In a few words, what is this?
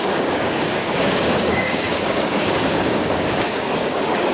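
train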